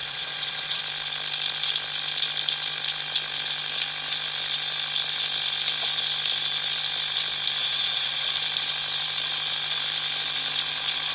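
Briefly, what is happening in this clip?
Underwater ambience picked up by a diver's camera.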